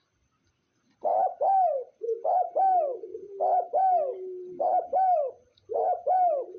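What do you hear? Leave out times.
Spotted dove (tekukur) cooing over and over.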